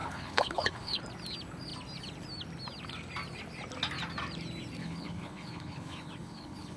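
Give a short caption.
Ducklings peeping.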